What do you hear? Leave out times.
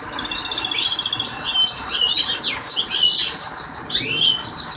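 Caged finches, European goldfinches and their canary-cross mules, singing: a dense run of fast twittering phrases, chirps and trills from several birds at once. A faint steady hum lies beneath.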